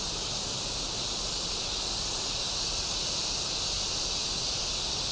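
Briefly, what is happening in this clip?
Steady high-pitched hiss of outdoor background ambience, with no distinct event standing out.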